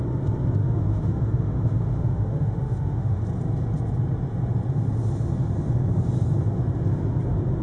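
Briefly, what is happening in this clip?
Car driving at steady speed, heard from inside the cabin: a constant low rumble of engine and tyre noise.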